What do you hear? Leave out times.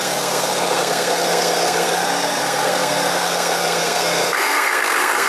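Benchtop scroll saw running and cutting through wood, a steady machine hum with overtones whose tone shifts abruptly several times.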